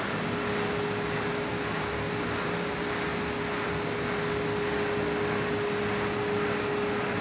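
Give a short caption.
Centrifugal blower and other machinery of a biomass gasifier plant running: a steady, loud rushing whir with a constant hum tone.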